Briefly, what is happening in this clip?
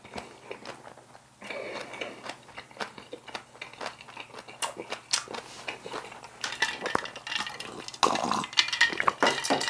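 Close-up chewing of a kimchi wrap (kimchi ssam).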